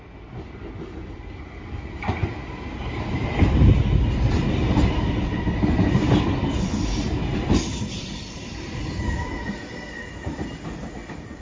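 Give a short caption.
Sydney Trains V set double-deck electric intercity train passing through the platform.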